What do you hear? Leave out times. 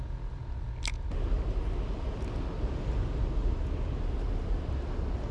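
Steady low rumble of wind and choppy water around a small fishing boat, with a few sharp clicks from handling the spinning rod and reel.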